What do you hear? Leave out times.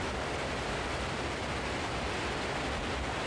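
Steady, even rushing of sea surf, with no single wave standing out.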